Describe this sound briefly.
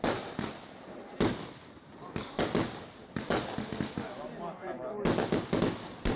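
Fireworks display.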